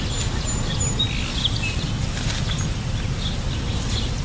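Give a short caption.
Outdoor farmyard ambience: a steady low rumble.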